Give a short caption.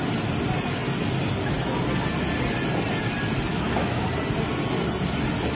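Steady, even machine-like noise with no distinct events and no change in level.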